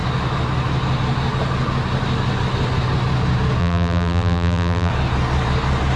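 Rollback tow truck's engine idling steadily, an even low drone close by.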